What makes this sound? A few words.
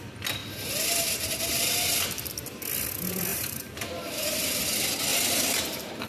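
gear mechanism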